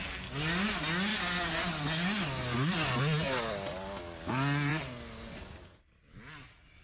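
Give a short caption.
Youth dirt bike engines revving up and down as riders work along a tight wooded trail.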